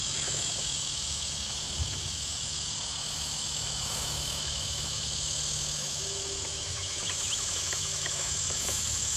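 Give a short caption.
A steady chorus of insects, a high even chirring, over a low rumble, with a couple of faint clicks.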